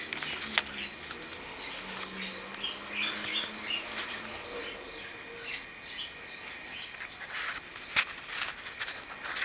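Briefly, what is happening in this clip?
Card and paper pages of a handmade scrapbook being handled and turned.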